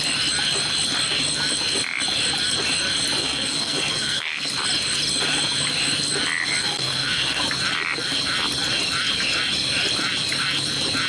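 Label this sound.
frogs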